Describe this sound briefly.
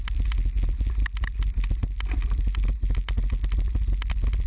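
Heavy steady rumble with constant irregular rattling jolts from a handlebar-mounted camera as the bicycle rolls over cobblestones, with wind buffeting the microphone.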